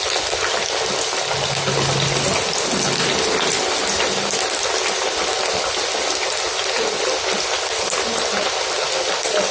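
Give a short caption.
Banana flower vadas deep-frying in hot oil: a steady, faint sizzle with scattered small pops and crackles as the fritters cook towards golden brown.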